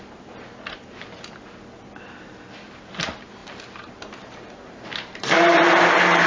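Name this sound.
stick blender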